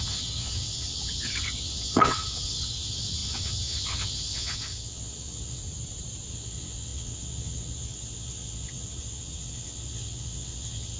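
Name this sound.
insects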